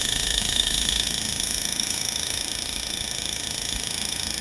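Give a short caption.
Two-stage snowblower's engine running steadily under load as it drives through deep snow, with a constant high hiss over the engine's even low pulse.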